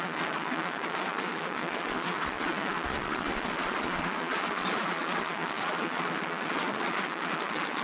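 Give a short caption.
Mountain meadow ambience: a faint, steady rushing hiss, with high, thin trilling calls of small creatures coming and going several times.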